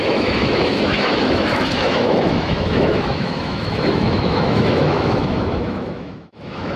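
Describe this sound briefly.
Three K-8 jet trainers taking off in formation, their jet engines at full power.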